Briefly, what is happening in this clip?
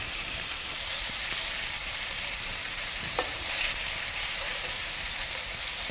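Flour-dusted shrimp frying in butter and oil in a nonstick pan, a steady sizzling hiss, with a few light clicks.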